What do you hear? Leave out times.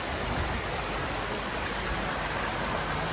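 Mountain stream running over rocks: a steady wash of water noise.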